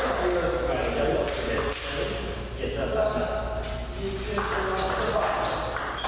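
Table tennis rally: the celluloid ball clicking off rubber paddles and the Stiga table in a quick back-and-forth, over people talking.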